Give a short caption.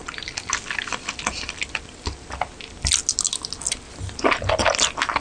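Close-miked eating of spicy marinated raw crab: bites into the sauced shell pieces crunch and squish in repeated clusters, with wet chewing between them.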